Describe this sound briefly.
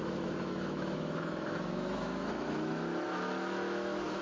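KTM 890 Duke's parallel-twin engine, breathing through an Austin Racing silencer, running on a motorcycle dyno during part-throttle checks.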